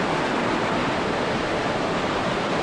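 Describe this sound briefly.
Whitewater of a creek rapid rushing steadily, close up.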